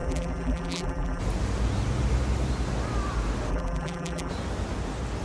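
Outdoor ambience: a steady low rumble and hiss with a few faint bird chirps.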